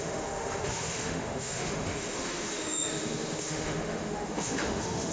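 Automatic blister packing machine running: a steady mechanical clatter, with short high hisses every second or two from its compressed-air lines.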